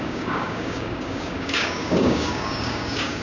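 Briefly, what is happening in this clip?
Plastering trowel and hand float scraping and smearing wet cement mortar onto a wall.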